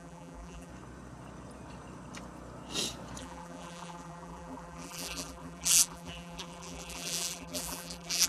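Someone slurping ramen: a few short, noisy slurps and sips, the loudest about five and a half seconds in, over a low steady hum of the car cabin.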